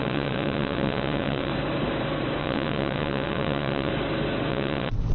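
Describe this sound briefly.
A steady machine hum with a few constant tones.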